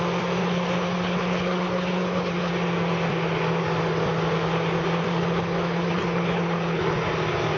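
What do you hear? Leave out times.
Motorcycle engine running at road speed with wind rushing over the microphone; the engine note steps up and down in pitch a few times as the bike speeds up and slows through the curves.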